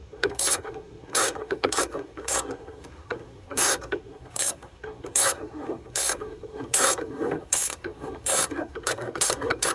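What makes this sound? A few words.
ratchet wrench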